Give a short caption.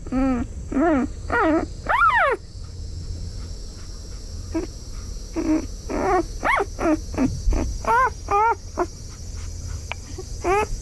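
Four-day-old Labrador Retriever puppy crying for its mother with the distinctive high voice of a newborn pup. The calls rise and fall in pitch.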